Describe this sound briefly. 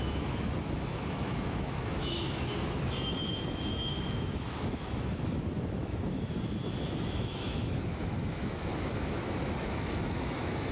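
Steady road noise from riding a two-wheeler through heavy city traffic.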